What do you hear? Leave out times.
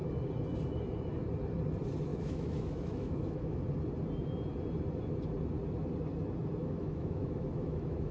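Steady in-flight cabin noise of an Airbus A321-231 airliner: an even, low-heavy rush of airflow and engine drone with no change in pitch or level.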